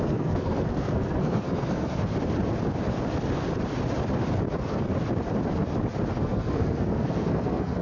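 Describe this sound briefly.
Steady, heavy wind rush over the microphone from a 2014 Harley-Davidson Fat Boy Lo ridden at highway speed, mixed with the motorcycle's running and road noise.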